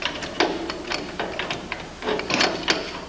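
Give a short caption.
Steel clamping mechanism of a Liftomatic drum handler being slid into the unit frame over the spider arms: a run of irregular metal clicks, clanks and scrapes as it seats and locks into place.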